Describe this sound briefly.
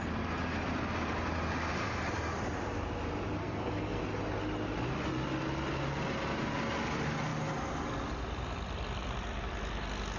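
Diesel farm tractors, Massey Ferguson and New Holland, running as a line of them drives past one after another.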